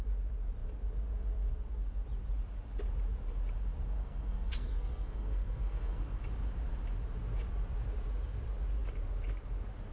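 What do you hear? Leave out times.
Bicycle rolling over interlocking brick paving: a steady low rumble, with a few light clicks and rattles from the bike.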